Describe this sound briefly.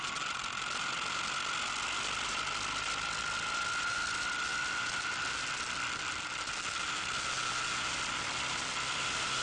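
Motorcycle engine running steadily under way, with a steady high whine and a constant rush of wind over the microphone.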